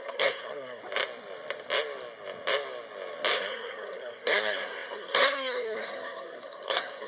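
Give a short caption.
ATV engines at a drag-race start, revved over and over, each blip of the throttle falling away in pitch, with many short sharp cracks through it.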